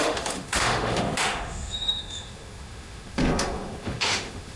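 A prison cell door being unlocked and opened: a cluster of sharp clanks and rattles, a brief squeak about one and a half seconds in, then two more clanks about three seconds in.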